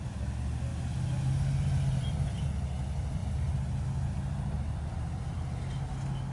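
City street traffic, with a truck's engine running steadily close by.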